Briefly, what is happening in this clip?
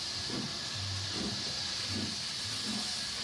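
LMS Stanier Black Five 4-6-0 steam locomotive No. 5428 pulling away with its train, cylinder drain cocks open: a loud, steady hiss of steam over regular exhaust beats.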